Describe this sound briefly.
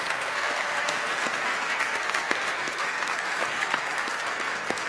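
Audience applauding.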